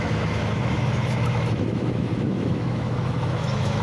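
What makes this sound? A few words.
truck engine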